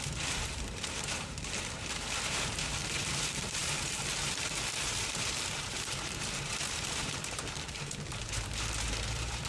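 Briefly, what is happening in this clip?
Heavy rain hitting a car's roof and windshield as a dense patter of drops, heard from inside the cabin. The car's engine and tyres drone steadily underneath.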